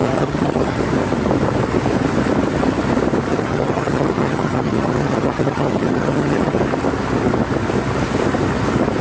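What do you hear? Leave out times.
The engine of an old wooden fishing boat running steadily under way, a low even drone, with wind on the microphone.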